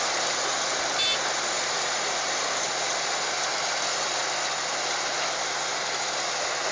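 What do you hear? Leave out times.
Sugarcane harvester running.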